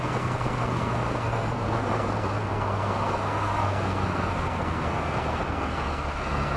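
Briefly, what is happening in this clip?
Onboard sound of a Formula Renault 2.0 race car's four-cylinder engine under hard driving.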